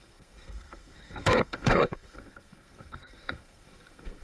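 Two loud thumps less than half a second apart on a hollow plastic tube slide, then a lighter knock about a second and a half later.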